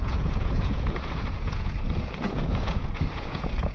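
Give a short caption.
Mountain bike descending a dirt enduro trail: wind buffeting the microphone over the steady rumble and rattle of tyres and bike.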